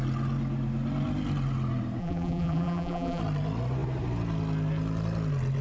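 Lamborghini Gallardo's V10 engine running at low revs as the car creeps along, a steady tone that rises and dips briefly about two and a half seconds in.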